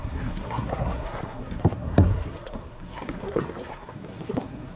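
Kayak being paddled: the paddle dipping and splashing, with a few knocks about two seconds in. Wind rumbles on the microphone throughout.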